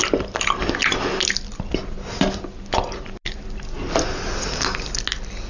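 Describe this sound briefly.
Close-miked chewing of mutton paya curry with rice: mouth smacks and many irregular sharp clicks as goat trotters and rice are bitten and chewed.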